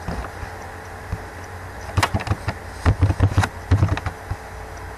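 Computer keyboard being typed on in a quick run of clacks for about two seconds midway, then a couple of single clicks, over a steady low background hum.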